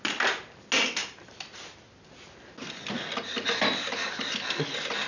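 A few sharp knocks in the first second, then, from about halfway in, the dial of an old red rotary telephone being turned and spinning back, making a fast run of clicks.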